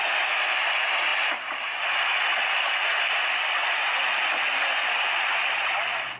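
Steady, dense hiss of splashing water from a crowd of fish thrashing at the surface in a feeding frenzy. The sound briefly drops away about a second in and again near the end.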